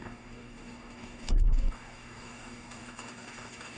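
A steady low hum with a faint hiss over it, and one dull low thump about one and a half seconds in.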